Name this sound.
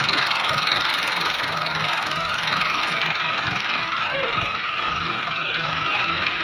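tractor engine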